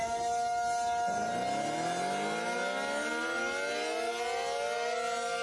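Two outdoor tornado warning sirens. The first finishes winding up and holds a steady multi-tone wail. About a second in, a second one, a Whitefish Bay Allertor siren, starts winding up from a low pitch and rises slowly until it levels off near the end, sounding together with the first.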